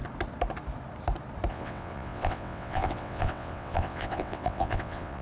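Keystrokes on a computer keyboard: irregular typing, single key clicks and short runs with uneven pauses between them.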